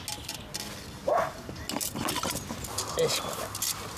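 Scattered sharp metallic clinks and jangling from handling a water jerry can beside a steel storm kettle with a chained stopper.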